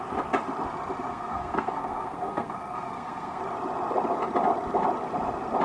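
BabyBeat fetal Doppler's speaker giving out a steady static hiss, with a few scratchy clicks, as its 3 MHz probe is moved over the belly to search for the baby's heartbeat.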